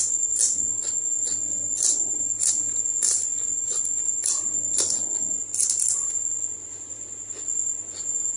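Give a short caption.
Raw green onion stalks crunched between the teeth while eating.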